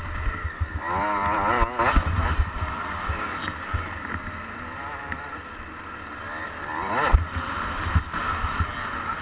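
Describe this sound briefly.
Motocross dirt bike engine running hard along a dirt track, its pitch rising in several revving sweeps as it accelerates, with frequent low thumps underneath.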